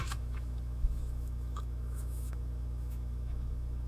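A few light clicks and taps: a sharp one just after the start, another about a second in, then fainter ticks, over a steady low hum.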